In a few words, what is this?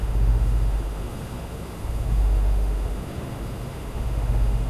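computer keyboard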